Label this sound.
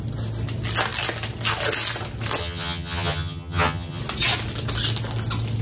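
plastic film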